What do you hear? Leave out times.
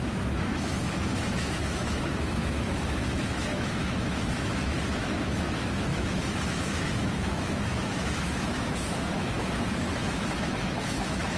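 CSX freight cars rolling past at steady speed, a continuous rolling noise with the wheels clicking over rail joints.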